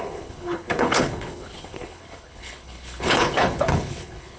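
Hinged steel hood panels of a Ford Model A being lowered and shifted by hand: a few knocks and clunks of sheet metal, one about a second in and a cluster of clunks near the end.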